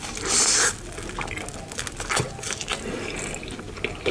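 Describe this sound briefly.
A person bites into a slice of thin-crust pizza.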